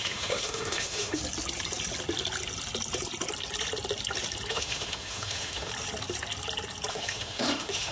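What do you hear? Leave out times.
Water sloshing and splashing in a steel bowl as a raw fish is rubbed and washed by hand.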